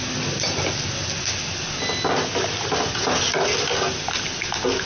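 Rasam boiling in a steel pot, a steady bubbling hiss, while a ladle stirs in the freshly added mashed toor dal. From about two seconds in, the ladle clicks and knocks against the pot.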